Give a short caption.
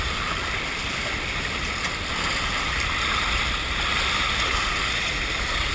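Water rushing along a racing sailboat's hull under way, an even hiss with wind rumbling on the microphone.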